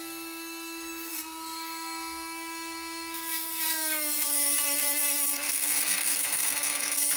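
Handheld rotary tool with a cutting disc running with a steady whine, then, from about halfway, cutting through model railway track: a loud, high grinding hiss, with the motor pitch dropping slightly under the load. The grinding stops shortly before the end and the motor whine carries on unloaded.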